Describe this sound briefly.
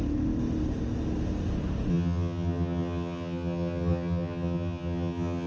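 KTM 950 Adventure's V-twin engine, fitted with an Akrapovic exhaust, running under way with its note shifting a little with the throttle, over steady wind noise on the microphone.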